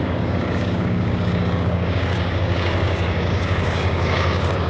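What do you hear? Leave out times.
Single-engine piston propeller planes flying overhead, with a continuous engine drone whose pitch slowly drifts as they pass.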